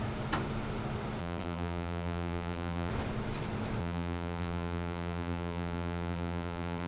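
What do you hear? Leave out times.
Fire engine idling with a steady low drone. A few light metallic clicks and clinks come through it, from firefighters' gear being handled at the truck.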